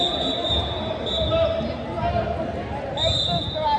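A basketball bouncing on a hard court, with voices in the background. A high, steady squeal sounds for about a second at the start and again briefly near the end.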